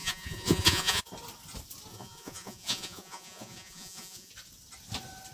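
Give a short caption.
A chicken clucking now and then, among scattered clicks and knocks.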